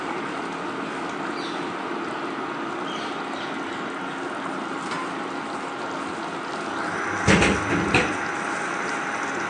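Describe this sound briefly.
Sugar syrup boiling hard in a steel pot with rasgullas cooking in it, a steady bubbling.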